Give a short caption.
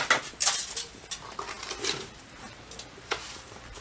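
Hand plastering: a trowel scraping plaster from a tub and spreading it on a wall.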